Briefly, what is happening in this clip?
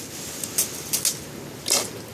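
Irregular sharp clicks and knocks, a dozen or more at uneven intervals, over a faint steady hiss.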